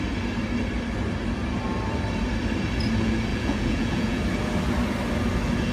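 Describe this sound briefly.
Mark 4 passenger coaches of an electric InterCity 225 train rolling past close to the platform: a steady rumble of wheels on rail with a low hum underneath.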